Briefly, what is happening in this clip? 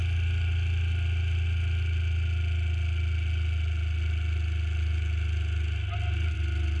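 Suzuki Intruder C800's V-twin engine running steadily as the motorcycle rides along.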